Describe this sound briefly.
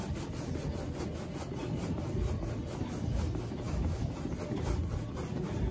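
Quick, even rhythm of rubbing and swishing strokes from fast seated sprint-style arm swings.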